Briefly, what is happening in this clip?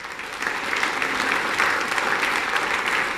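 Audience applauding.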